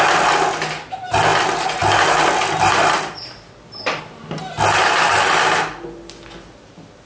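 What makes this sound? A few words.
sewing machine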